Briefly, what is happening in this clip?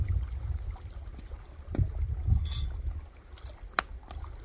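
Scattered clicks and knocks of twigs and split kindling being handled and set onto a small wood cooking fire, over a continuous low, gusting rumble of wind on the microphone.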